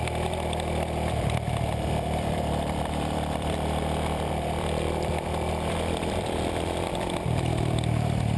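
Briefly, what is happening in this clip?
Supermoto dirt-bike engine, heard close up from a handlebar-mounted camera while riding laps. Its pitch rises and falls again and again as the rider accelerates out of turns and backs off for the next, over a steady rush of wind.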